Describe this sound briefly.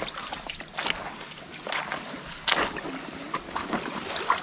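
River water splashing and sloshing, with many short, irregular splashes over a steady hiss of moving water.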